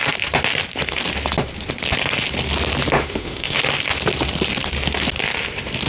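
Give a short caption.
Blocks of gym chalk snapped and crushed by hand: dry crunching and crumbling with sharp snaps, in bursts broken by short pauses.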